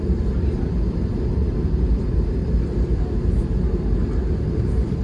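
Cabin noise of an Airbus A320neo taxiing, heard from a window seat over the wing: a steady low rumble of the jet engines at taxi power.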